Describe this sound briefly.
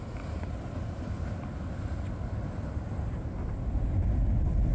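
Wind buffeting the microphone over a steady wash of ocean surf.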